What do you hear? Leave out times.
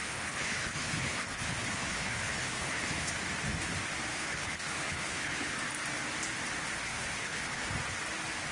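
Heavy rain pouring down in a thunderstorm, a dense steady hiss.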